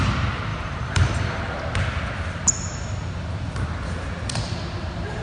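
A basketball bouncing on a hardwood gym floor several times, about a second apart, with the hall echoing each bounce. A brief high squeak comes about halfway through.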